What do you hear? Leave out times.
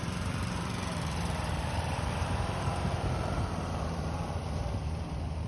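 Armoured tracked vehicle engines running, a loud deep steady rumble.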